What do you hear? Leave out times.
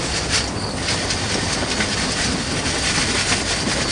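Compost being shaken through a hand-held garden sieve onto a seed tray: a steady sifting rustle, with a couple of light knocks from the sieve.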